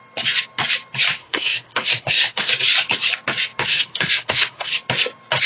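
A plastic card scraping acrylic paint across paper in quick back-and-forth strokes, about four a second, starting about half a second in. The paint is being spread thin.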